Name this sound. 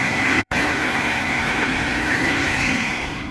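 spice grinder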